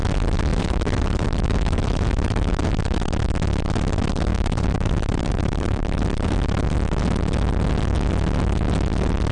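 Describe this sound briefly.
Steady, very loud engine and airflow noise inside a small aircraft's cabin in low-level flight, loud enough to overload the recording.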